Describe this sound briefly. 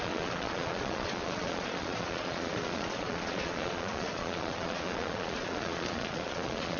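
Steady rain falling on a wet street covered in running water, an even hiss of drops with no other events.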